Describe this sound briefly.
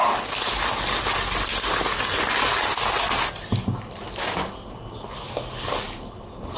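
Plastic bubble wrap crinkling and rustling as a package is unwrapped.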